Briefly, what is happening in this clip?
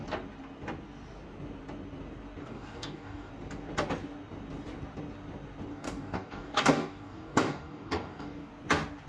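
Hard plastic clicks and knocks from an HP LaserJet printer's open front door and cartridge bay being handled and fitted back together.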